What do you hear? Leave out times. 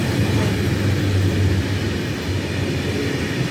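Freight train of open coal wagons rolling past at steady speed, steel wheels clattering over the rails with a continuous loud running noise.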